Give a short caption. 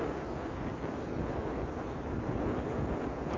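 Steady road and tyre noise inside a car moving at highway speed.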